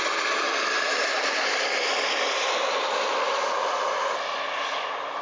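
Model gas-turbine engine running with a jet whine and rush. It is loud at first and fades away over the last couple of seconds.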